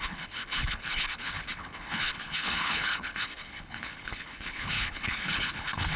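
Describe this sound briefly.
Scuffs and scrapes of a hiker's shoes and hands on sandstone, with scattered sharp knocks as the action camera is jostled during the climb.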